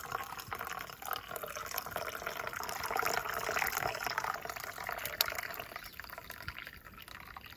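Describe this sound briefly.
Hot liquid poured from a kettle into a stainless steel camp cup, the stream splashing into the cup.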